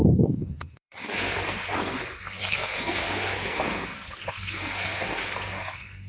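Small waves lapping and trickling against shoreline rocks, a steady gentle wash that starts about a second in.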